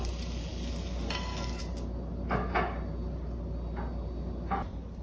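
Chopsticks and slices of ham lightly tapping on a ceramic plate as the ham is laid down: a few soft, short taps, after a faint hiss that fades out about one and a half seconds in.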